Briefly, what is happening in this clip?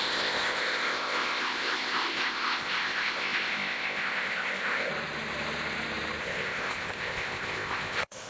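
Black Hawk-type military helicopter overhead, its rotor and turbine running steadily.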